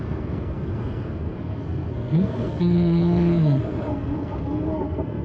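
Steady rumble of a vehicle's engine with road and wind noise while riding. From about two seconds in, a man's voice holds a long note that bends down at its end, followed by a wavering hummed or sung tune.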